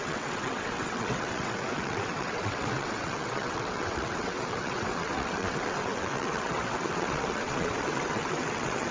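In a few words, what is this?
waterfall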